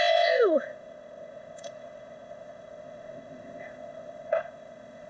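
A person's high whooping "woo!" about half a second in, rising and falling in pitch, over the faint steady hum of a honeybee swarm. A single sharp knock about four and a half seconds in.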